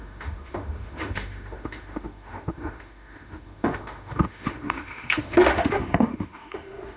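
Metal tools and engine parts clinking and knocking as they are handled, with a louder clatter about five and a half seconds in.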